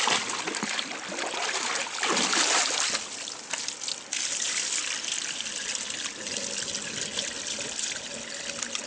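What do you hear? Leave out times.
Water splashing and trickling, with louder splashes now and then.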